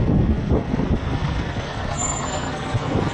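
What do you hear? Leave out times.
Diesel engine of a 2016 International LoneStar semi truck running as the tractor-trailer pulls slowly forward and rolls past, with a few brief hisses of air. Wind buffets the microphone.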